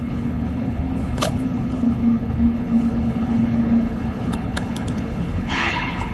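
Hands handling and unscrewing the plastic-and-metal DEF (urea) filter housing on a truck's DEF pump unit: a few sharp clicks and a short squeak near the end, over a steady low hum.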